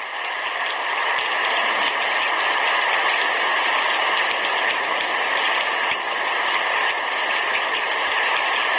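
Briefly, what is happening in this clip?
Heavy rain shower falling on a roof: a steady dense hiss of countless drops.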